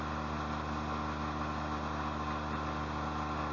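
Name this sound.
motorboat engine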